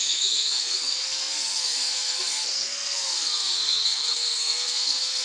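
Angle grinder grinding rust off a steel axe head. It gives a steady, high-pitched grinding whine whose pitch sags and recovers as the disc is pressed into the metal and moved across it.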